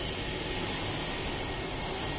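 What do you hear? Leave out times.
Automatic sachet cartoning machine running.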